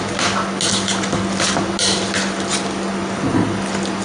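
Metal spoon stirring and mashing a moist eggplant bharit mixture in a bowl, clinking and scraping against the bowl's sides in irregular taps. The sharpest knocks come right at the start, about two seconds in, and near the end.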